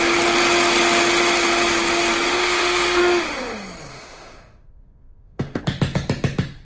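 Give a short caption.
Vitamix high-speed blender grinding dried chili peppers and whole spices into powder.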